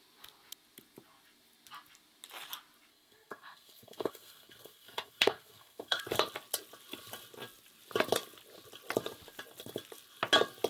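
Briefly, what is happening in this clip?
Raw lamb being rubbed and kneaded by hand with a wet spice paste in an enamel bowl, making dense wet squelching and smacking.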